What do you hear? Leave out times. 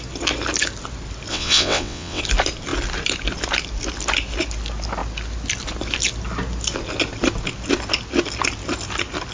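Close-miked chewing of shrimp, scallops and rice in a creamy sauce.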